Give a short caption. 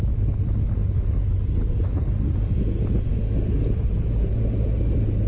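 Motorcycle engine running steadily under way, a constant low rumble, with wind rushing over the microphone.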